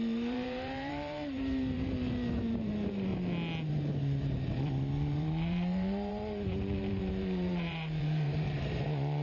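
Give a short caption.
BMW S1000RR inline-four engine heard from on board at track speed, its note climbing hard under acceleration and falling back on the brakes several times over, with steady wind rush.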